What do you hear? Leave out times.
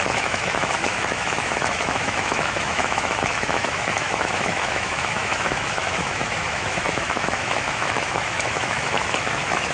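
Steady rain falling on broad tree leaves, a dense, even hiss of drops that keeps up without a break.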